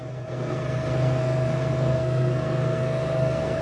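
Fishing boat's engine running steadily at cruising speed, with the rush of the hull and wake through the water; it gets a little louder about a second in.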